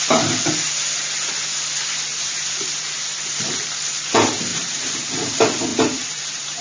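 Onion and tomato masala sizzling steadily in a frying pan, with a few metal knocks of pans being moved on a gas stove; the loudest, about four seconds in, as a kadai of oil is set down on the burner.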